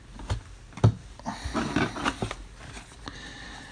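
Topps Star Wars Galaxy trading cards handled by hand. There are a couple of light taps about half a second and a second in, then card stock rustling and sliding against itself for about a second.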